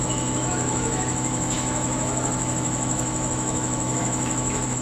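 Crickets trilling steadily in a constant high-pitched chorus, over a faint low hum, with a couple of faint ticks.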